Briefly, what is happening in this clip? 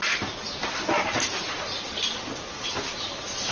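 A dog's claws tapping on a tiled floor.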